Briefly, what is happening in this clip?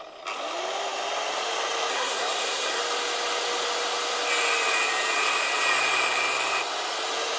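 Corded angle grinder with a cutting disc.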